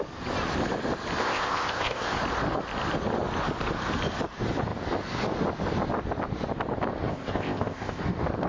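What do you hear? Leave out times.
Wind buffeting the microphone of a camera riding on a moving bicycle, a constant rushing flutter with street traffic mixed in underneath.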